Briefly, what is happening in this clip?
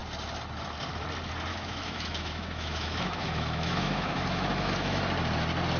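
Engine of a ZIL truck laden with firewood, running and rising in pitch as it pulls through tall grass.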